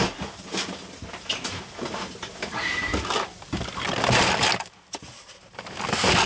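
A large cardboard box of toys, wrapped in plastic film, being handled and slid onto a table: irregular scraping and crinkling rustles with a few knocks, loudest about three and a half seconds in and again near the end.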